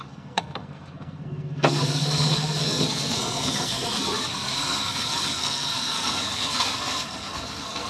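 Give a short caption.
Gola ice-shaving machine shaving a pressed block of ice into fine ice, a steady harsh scraping.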